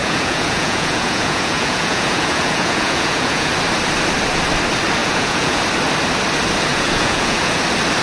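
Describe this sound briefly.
Water pouring over Brooks Falls, a low, wide river waterfall, making a steady, even rushing hiss.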